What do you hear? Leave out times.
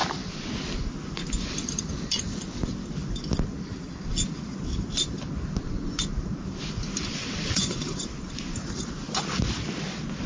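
Small metal camping gear being handled: scattered, irregular light clicks and clinks.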